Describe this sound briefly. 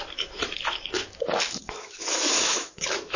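Close-miked eating of noodle soup with kimchi: wet, crunchy chewing of crisp cabbage kimchi, broken by several short slurps of noodles.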